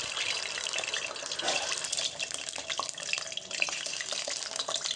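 Peeled hard-boiled eggs sizzling in hot oil in a kadhai: a steady frying hiss scattered with small crackles and pops of oil spatter.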